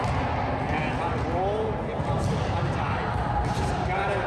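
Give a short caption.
Volleyballs being hit and bouncing on a sports-court floor in a large, echoing gym.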